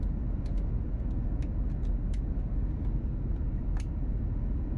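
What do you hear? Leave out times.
Steady cabin roar of an Airbus A321 descending on approach, engine and rushing-air noise heard from a front-row window seat, deep and unchanging in level.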